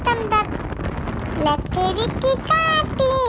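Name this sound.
horse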